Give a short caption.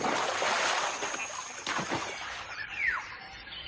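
Water splashing as macaques leap into a river.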